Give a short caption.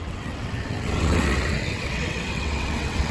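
Street traffic.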